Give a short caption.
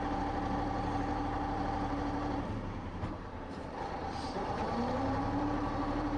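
Heavy diesel engine running steadily at high revs.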